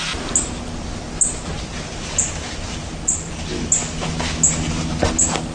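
Short, high-pitched chirps from a small animal, each slightly falling, repeating about once a second. A single sharp knock sounds about four and a half seconds in.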